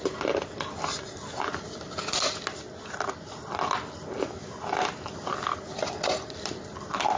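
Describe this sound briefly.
Close-up crunching of a thin-walled clay pot being bitten and chewed.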